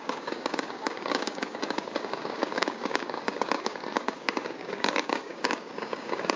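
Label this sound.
fireworks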